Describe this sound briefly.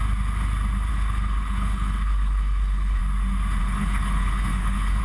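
Kitfox Series 5 light aircraft's engine and propeller droning steadily, heard from inside the cockpit in flight.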